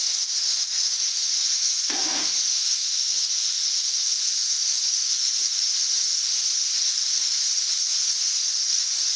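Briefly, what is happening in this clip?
Shallots, garlic cloves and freshly added chopped tomato frying in sesame oil in a nonstick pan, a steady loud sizzle as a wooden spatula stirs them.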